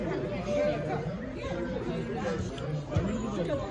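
Several people talking at once: overlapping chatter of voices with no words clear.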